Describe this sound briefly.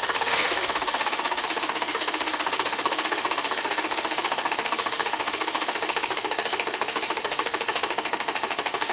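Model V4 Stirling engine running, a rapid, even mechanical clatter.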